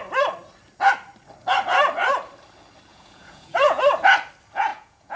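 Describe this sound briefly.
Dogs barking in quick runs of repeated barks with short pauses between, while they attack a monitor lizard in a pond.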